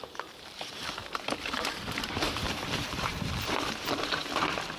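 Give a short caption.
Mountain bike descending a rocky, leaf-covered dirt trail: tyres crunching over stones and dry leaves.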